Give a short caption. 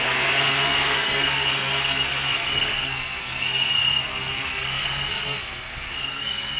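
Brushless electric motors and propellers of a homemade MultiWii multirotor running in flight.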